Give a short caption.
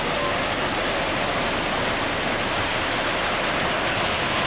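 Steady rush of wind on the microphone mixed with waves washing on the shore.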